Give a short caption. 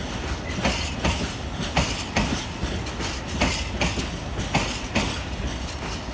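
Freight train's tank wagons rolling past, their wheels clacking over the rail joints in a steady run of clicks over a low rumble.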